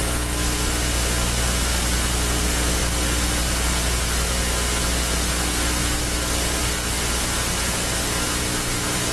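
Steady electrical hum under a constant hiss.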